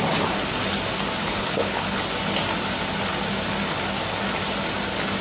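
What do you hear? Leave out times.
Chicken adobo sauce of soy sauce and vinegar simmering in a frying pan.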